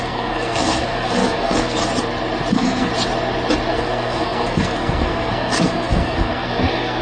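A fabric shawl being shaken out and straightened close to the microphone: soft rubbing and rustling with a few short knocks, over a steady low hum.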